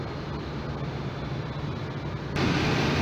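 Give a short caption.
Steady drone of a thermal desorption plant's running machinery, with a low hum underneath.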